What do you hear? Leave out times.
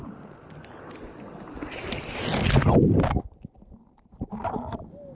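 Breaking shorebreak waves and churning whitewater rushing around a camera held in the surf, in several short clips that cut off abruptly.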